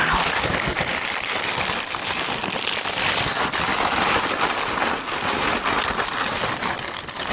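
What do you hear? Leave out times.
Close-miked chewing of Honey Bunches of Oats cereal in milk.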